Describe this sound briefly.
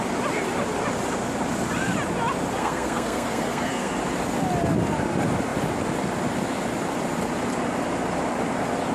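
Outdoor city ambience: a steady hiss of wind and distant traffic.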